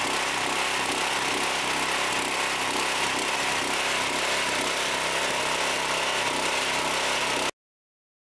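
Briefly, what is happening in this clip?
A machine running steadily, with a fast even rhythm under a broad mechanical noise.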